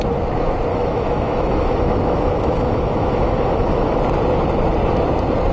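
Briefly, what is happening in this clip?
Ride noise from a Giant Iguana mountain bike on a paved road: a steady rolling hum from the tyres and rushing air, with frequent small clicks and rattles from the bike. It grows slightly louder as the speed picks up.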